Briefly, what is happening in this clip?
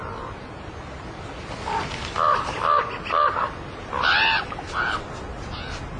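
Common ravens calling.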